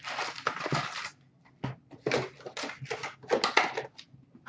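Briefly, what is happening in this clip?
Hockey card box and its foil packs being torn open and crumpled by hand: irregular bursts of tearing and crinkling wrapper.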